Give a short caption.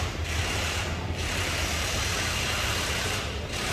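Unseen site machinery.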